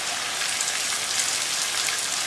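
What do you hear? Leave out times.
Chicken thighs, potatoes and carrots sizzling in tomato sauce in a hot frying pan, with tongs moving the food.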